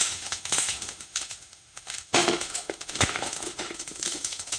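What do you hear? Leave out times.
Whole spices (cumin, mustard and fennel seeds) crackling and popping in hot ghee in a steel pot, with sharp clicks.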